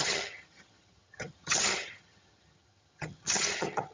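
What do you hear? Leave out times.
Pneumatic nail gun firing a string of sharp shots, about ten, at irregular intervals while the cupboard is nailed together.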